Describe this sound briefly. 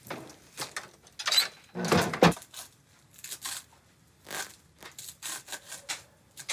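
Scattered soft clicks, knocks and rustles of handling and kitchen work at a counter.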